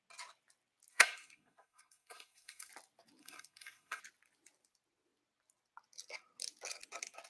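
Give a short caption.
Plastic wrap being cut open and peeled off a printer part: scattered crinkles and crackles.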